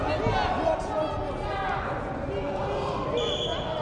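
Wrestling shoes squeaking and bodies slapping on the mat as two wrestlers hand-fight in a tie-up, with shouted voices in the hall. A high, steady squeak is held for well under a second near the end.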